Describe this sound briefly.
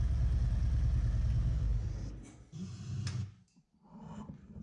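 Motorcycle engine running steadily through newly fitted Drag Specialties 4-inch black slip-on mufflers, a deep exhaust note that is not a whole lot louder than stock.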